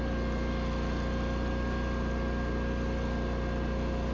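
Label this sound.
tractor engine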